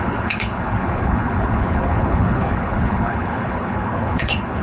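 A bat hitting plastic practice balls twice, about half a second in and again near the end; each hit is a sharp double crack.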